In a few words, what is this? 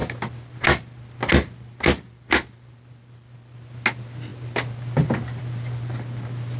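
knocks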